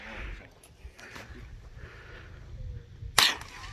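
A single sharp rifle shot about three and a half seconds in, from a scoped bolt-action rifle fired off a shooting bench, with a low rumble of wind before it.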